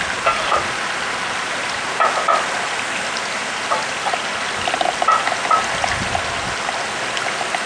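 Ducks dabbling and feeding in a stream: short irregular splashes and bill-slaps at the water surface over a steady soft rush of flowing water, with a small cluster of splashes a little past the middle.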